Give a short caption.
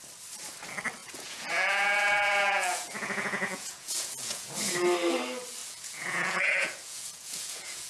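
Ewe and newborn lambs bleating repeatedly: about eight calls.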